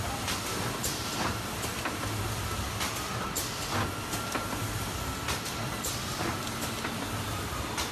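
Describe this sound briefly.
CHOVYTING CW-800HCB isothermal bag cutting machine running on printed film.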